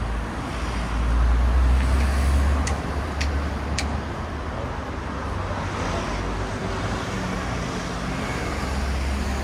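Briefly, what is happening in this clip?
Road traffic on a city street: a steady rumble of passing cars.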